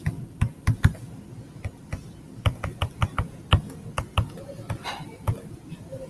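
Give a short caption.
Stylus tip tapping and clicking on a tablet screen during handwriting.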